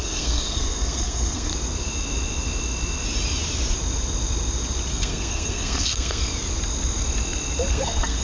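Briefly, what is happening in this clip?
Creek-side outdoor ambience.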